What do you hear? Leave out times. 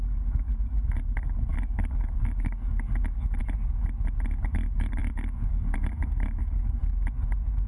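BMW E30 rally car's engine running at speed, heard from inside the cabin as a steady low drone, with road noise from the tyres.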